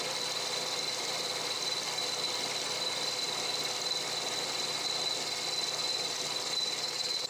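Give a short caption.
Bridgeport milling machine's end mill cutting a step in a steel block on a 100-thousandths-deep roughing pass.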